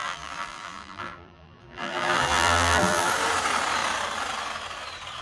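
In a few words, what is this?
electric drill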